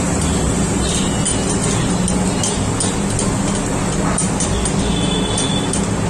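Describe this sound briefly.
Light, irregular clicks and taps of thick ground coconut paste being scraped out of a plastic mixer-grinder jar into a pan, over a faint steady low hum.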